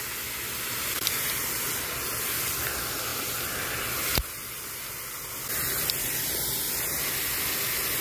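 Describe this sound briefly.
Lake fountain's water jet spraying and splashing back onto the water, a steady rushing hiss. A few sharp clicks cut through it.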